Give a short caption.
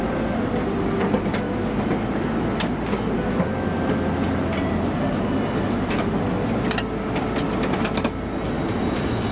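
Steady roar of a commercial gas wok stove, with a metal ladle clinking now and then against the wok and the steel bowls.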